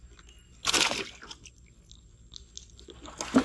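Net fish trap rustling and scraping as a hand works inside it to take out a snakehead, in two short bursts: one about half a second in and one about three seconds in, the second with a sharp click.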